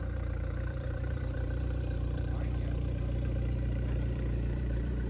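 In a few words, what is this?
car engine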